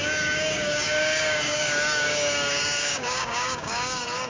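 Snowmobile engine running at a high, steady pitch at full throttle as the sled skims across open water. About three seconds in, the pitch drops and wavers, and the loudness dips a few times.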